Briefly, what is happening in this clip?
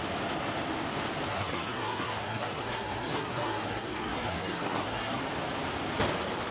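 Animal-manure grinding machine running at a steady, even level while dried manure is fed into its hopper.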